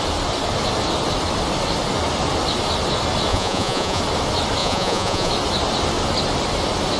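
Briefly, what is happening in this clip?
Forest ambience.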